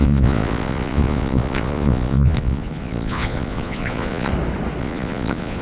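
Shallow sea water sloshing and splashing around someone wading through it, with a few sharp knocks and splashes in the first couple of seconds, then a steady rush of water noise.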